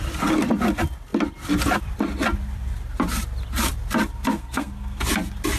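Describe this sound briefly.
Metal hive tool scraping propolis off the wooden beehive box where the frames rest, in irregular short scrapes and knocks.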